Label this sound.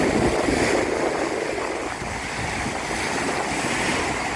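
sea waves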